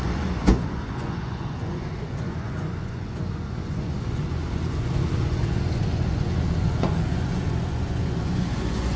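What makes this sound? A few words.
truck engine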